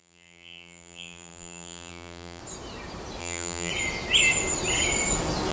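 Birdsong over a soft outdoor hiss, fading in from silence and growing steadily louder: repeated high chirps and thin, high whistles.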